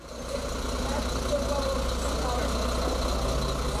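Box truck's diesel engine idling with a steady low rumble, with people's voices talking in the background.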